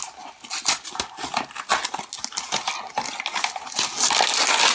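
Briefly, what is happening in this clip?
A small cardboard box handled and opened by hand, with light scratching and tapping.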